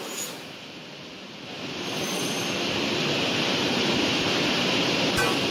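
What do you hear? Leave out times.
Automatic aluminium profile cutting saw running with a steady high whine.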